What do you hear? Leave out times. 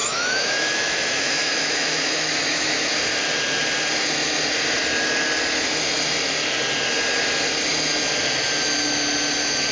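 Makita 9403 4x24-inch belt sander running under load, sanding an OSB sheet with an 80-grit belt: a loud, steady motor whine.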